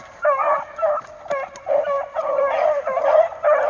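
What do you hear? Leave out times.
Rabbit-hunting dogs baying, rapid repeated barks in several runs broken by short pauses, as they trail a rabbit.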